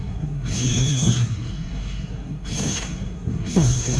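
Cordless drill drilling screw holes through the plastic deck of a kayak around a hatch rim. It runs in three short bursts, each spinning up quickly to a steady high whine.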